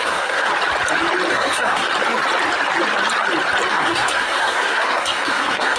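Shallow rocky river flowing: a steady babble of water running over stones.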